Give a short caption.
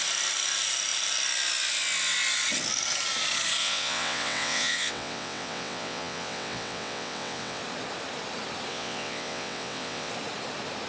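A power tool starts up abruptly and runs at a steady pitch, which later dips and wavers as the tool is worked.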